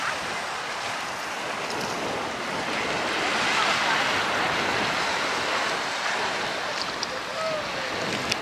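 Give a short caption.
Sea surf washing against a rocky shoreline, a steady rush that swells and eases.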